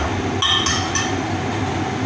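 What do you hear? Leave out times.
Hand hammer striking a metal pump pipe guide.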